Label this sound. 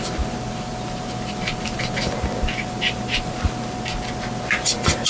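paintbrush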